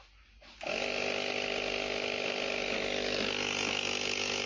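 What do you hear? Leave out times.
12-volt mini air compressor running with a steady motor buzz.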